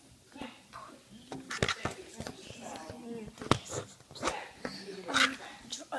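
Handling noise from a clear plastic storage box and the phone filming it: a few sharp clicks and knocks, the loudest about two seconds in and again near four seconds, with faint voice-like sounds between them.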